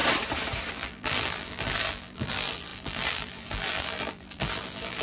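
Crumpled parchment paper crinkling and rustling in a run of irregular bursts as it is pulled open and smoothed flat by hand.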